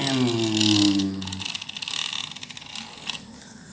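A drawn-out voice with falling pitch for the first second and a half. Then a plastic toy sports car is pushed along a tiled floor, its wheels making a faint rattling scrape that fades away.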